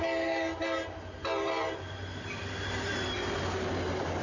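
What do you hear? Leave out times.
Train horn sounding two chord blasts over the loud rumble of a passing train.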